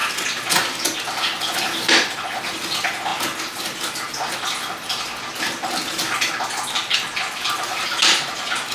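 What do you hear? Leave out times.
Dry twigs and branches being pushed and repositioned in an empty glass tank: a steady run of small scratches, rustles and clicks as wood rubs on the glass and sand.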